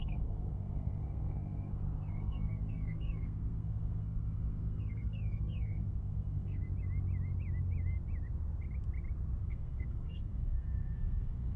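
A light piston airplane's engine and propeller droning at a steady pitch, growing a little louder near the end, while small birds sing quick, repeated chirps over it.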